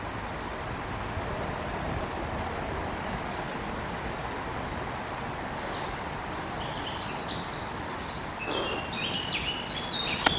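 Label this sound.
songbird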